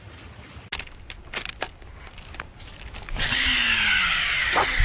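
A few clicks of a baitcasting reel being handled, then a cast: the spool whirs for nearly two seconds as line pays out, falling in pitch as the spool slows, and stops with a thud and a click.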